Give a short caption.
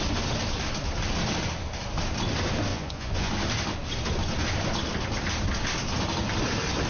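Interior of a Nova LFS articulated city bus under way: steady low engine and road rumble with frequent rattling and clattering of the body and fittings.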